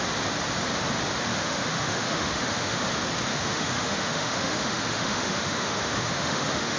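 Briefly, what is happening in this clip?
Steady rush of water flowing below a concrete dam, an even, unbroken noise.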